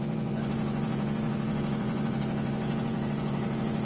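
Semi truck's diesel engine running at a steady pitch at highway speed, heard from inside the cab.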